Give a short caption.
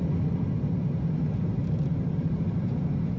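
Steady cabin roar of a Boeing 777-300ER in cruise, heard from inside the economy cabin: the deep rush of its GE90 engines and the airflow over the fuselage. Its tone shifts slightly a few times.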